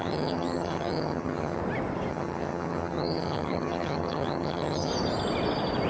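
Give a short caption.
Birds singing in many short high chirps and whistles over a steady outdoor hiss.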